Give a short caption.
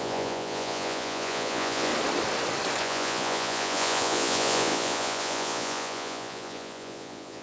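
Small surf breaking on a sandy beach and washing up the shore.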